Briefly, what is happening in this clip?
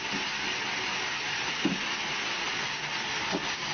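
Large vertical band saw running and cutting lengthwise through timber planks: a steady, even whirring hiss, with a few faint knocks of wood being handled.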